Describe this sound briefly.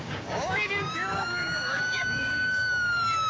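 Police motorcycle siren wailing. Its pitch climbs, holds.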